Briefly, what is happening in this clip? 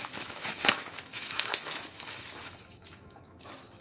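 Plastic courier mailer and bubble wrap crinkling and crackling as they are handled and slit open with a craft knife, with a few sharp snaps.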